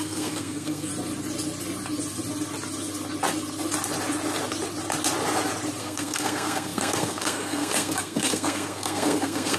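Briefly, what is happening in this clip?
Clear plastic bottle being cut with a craft knife and handled.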